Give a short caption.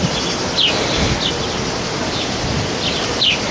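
A bird chirping over and over.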